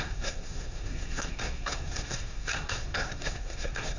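A tarot deck being shuffled by hand: faint, irregular flicks and taps of the cards.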